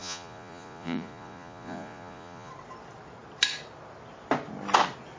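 Light metallic clinks of small engine parts, valves and a hand tool, being handled over a Briggs & Stratton engine block: a few scattered clicks, the sharpest about three and a half seconds in and two more close together near the end.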